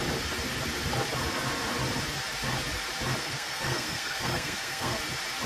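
Bambu Lab A1 3D printer running a print: a steady rushing hiss of its cooling fans, with the motors whirring as the toolhead and bed move.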